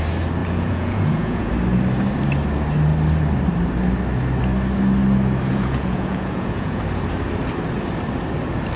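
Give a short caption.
Steady urban night background hum.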